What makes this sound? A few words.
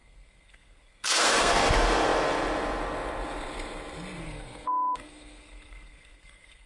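water splash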